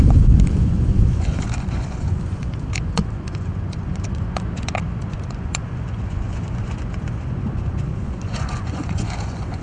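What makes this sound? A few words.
PVA bag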